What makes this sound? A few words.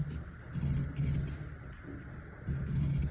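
scissors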